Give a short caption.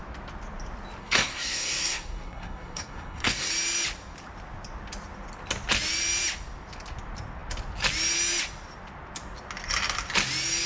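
Cordless drill/driver backing out the 7 mm hex bolts around a transmission valve body one after another.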